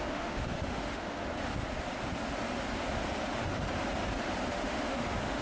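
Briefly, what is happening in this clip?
Fast-flowing floodwater of the swollen river Loire rushing past, with wind buffeting the microphone in low rumbling gusts.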